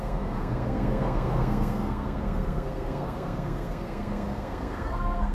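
City road traffic: a steady low rumble of vehicle engines passing on the street, with no single vehicle standing out.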